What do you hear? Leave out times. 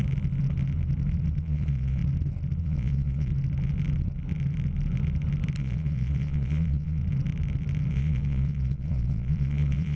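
Steady low rumble of wind buffeting and road vibration on a camera mounted on a racing bicycle ridden at speed.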